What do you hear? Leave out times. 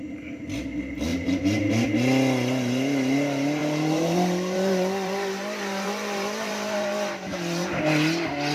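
Off-road tube-frame buggy's engine revving up and down under load as it climbs a rocky track, with clattering knocks from rocks and the frame.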